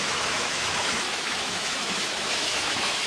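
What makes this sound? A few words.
waterfall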